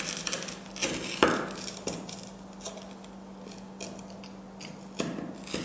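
Pizza cutter wheel cutting through crunchy pan-toasted bread topped with melted cheese, a few short crunches as it rolls and presses through the crust onto the plate, the loudest about one and a half seconds in. A low steady hum runs underneath.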